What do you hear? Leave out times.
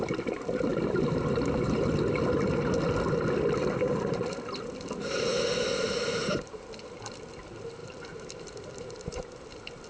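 Scuba regulator breathing underwater: two long exhalations of bubbling, each followed at once by a short hiss of inhalation through the regulator, with quieter stretches between breaths.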